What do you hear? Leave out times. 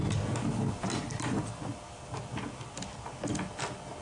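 Plastic K'nex rods and connectors being handled and snapped together: irregular sharp clicks and snaps, with a few longer spells of busy plastic clatter.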